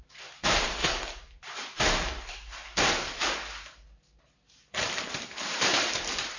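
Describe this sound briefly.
Sealed plastic snack bags crinkling as they are dropped one after another onto a table.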